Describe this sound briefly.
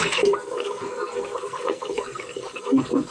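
Bathroom faucet running into a sink while hands splash water onto a face to rinse off shaving cream, the splashing coming in irregular surges over the steady stream.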